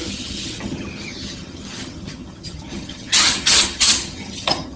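Aerosol can of wax and grease remover sprayed in three short hissing bursts a little over three seconds in, then a brief fainter one, after a cloth rubs faintly over the primed metal strut brace.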